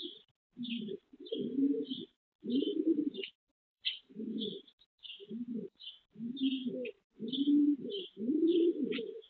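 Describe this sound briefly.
Racing pigeons cooing over and over in short, low phrases, with small birds chirping quickly and high above them.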